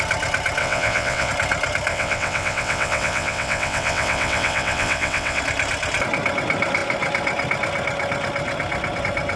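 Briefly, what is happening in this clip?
Vintage Deutz air-cooled diesel tractor engine running with a rapid, regular knocking beat. Its loudness steps up and down sharply several times.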